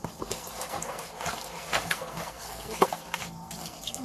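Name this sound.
hose water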